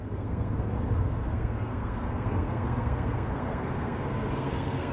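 Diesel locomotive engine running, a steady low rumble.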